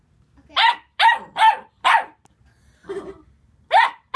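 Young puppy barking at a frisbee in high, yappy barks: four quick barks, a short lower grumble about three seconds in, then two more barks near the end.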